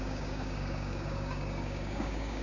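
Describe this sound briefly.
Diesel engines of a JCB 3DX backhoe loader and a Massey Ferguson 241 tractor running steadily near idle while the loader works.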